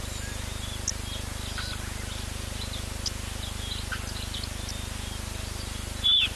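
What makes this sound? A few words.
bird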